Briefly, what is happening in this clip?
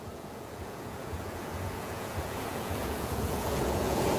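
Sea waves.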